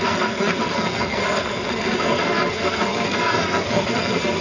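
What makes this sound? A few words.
drill press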